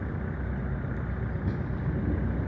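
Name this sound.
ambient noise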